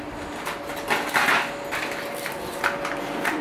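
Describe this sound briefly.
Irregular knocks and clicks of kitchen work: a knife cutting apples on a wooden chopping board, over a faint steady hum.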